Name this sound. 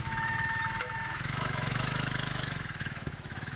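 engine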